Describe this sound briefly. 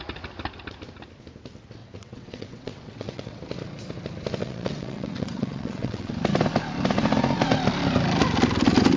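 Trial motorcycle engines blipping and revving up and down as riders pick their way over rocks and roots, with the sound changing abruptly at the cuts between clips.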